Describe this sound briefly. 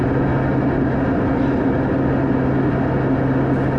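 Steady drone of a Beechcraft King Air 200's twin PT6A turboprop engines and propellers heard inside the cockpit on final approach, props set full forward, with a low hum fading in and out.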